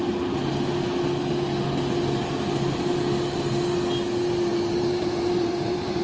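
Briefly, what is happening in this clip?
Grove GMK5300L all-terrain mobile crane driving slowly, its diesel engine giving a steady drone with one held hum.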